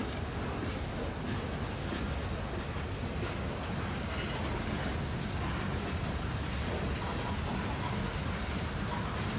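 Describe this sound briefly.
Freight train cars rolling past close by: a steady rumble of steel wheels on rail with the clickety-clack of wheels over rail joints.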